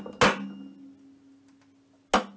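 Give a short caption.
Small hammer tapping the kick-start cover of an MBK Spirit's Minarelli scooter engine to drive it down over a tight centering dowel.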